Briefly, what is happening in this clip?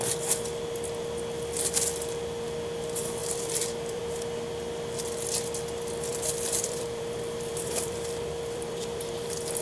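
Kitchen knife slicing octopus on a plastic-covered chopping board: soft, irregular cuts and scrapes with an occasional sharper tap, over a steady hum.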